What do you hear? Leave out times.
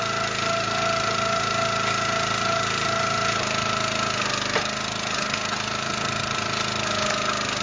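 Log splitter's small engine running steadily while firewood rounds are split, its note shifting a little a few times as the load changes.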